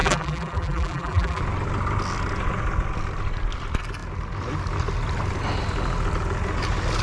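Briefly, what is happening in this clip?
Outboard motor idling steadily with the boat out of gear, plus a few sharp knocks.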